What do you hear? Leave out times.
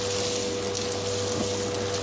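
Vacuum cleaner running with a steady motor whine while small hard debris such as beads and sequins clatters up the nozzle in scattered clicks.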